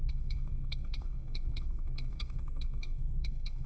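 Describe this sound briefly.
Coal hopper cars of a freight train rolling past, heard from inside a car: a steady low rumble with a fast, even ticking throughout and a few brief louder swells.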